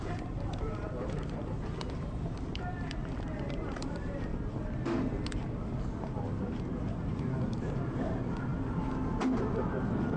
King Soopers, and Arapahoe - Grocs
CO, USA